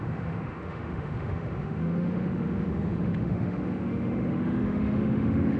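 An engine hum that grows louder and rises slightly in pitch, over a steady background rumble.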